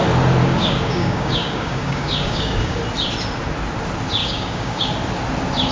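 A small bird chirping over and over, short high falling chirps a little more than once a second, over a steady low rumble of city traffic.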